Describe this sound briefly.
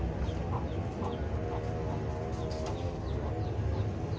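Farmyard background of hens clucking and small birds chirping in short, repeated calls, over a steady low noise.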